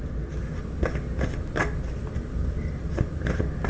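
A deck of oracle cards being shuffled by hand: faint, scattered soft clicks and flicks, about half a dozen over four seconds.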